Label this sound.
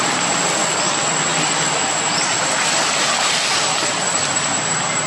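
ambience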